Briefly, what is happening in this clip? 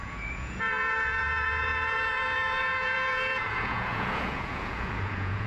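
City street traffic, with vehicles passing in a steady low rumble.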